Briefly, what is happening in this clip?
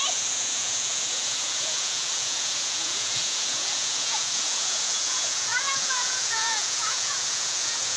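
Monsoon waterfall cascading over rock: a steady, unbroken rush of falling water.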